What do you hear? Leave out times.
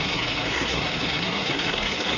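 Small garden branch shredder running steadily.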